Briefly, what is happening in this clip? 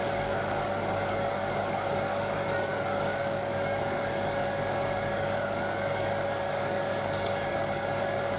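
230 V induction motor running at speed, its magnet disc dragging the thick aluminium disc of a DC generator without contact, the generator turning under the load of three lit bulbs. It gives a steady whine with one strong steady tone and a higher tone that wavers slightly.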